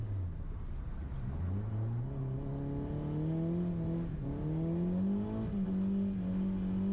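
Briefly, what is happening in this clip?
Nissan S15 Silvia's four-cylinder engine heard from inside the cabin on a wet track: held at steady revs.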